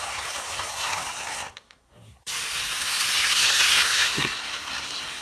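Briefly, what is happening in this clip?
Electric model trains running on layout track: a steady whirring rattle of motors and wheels.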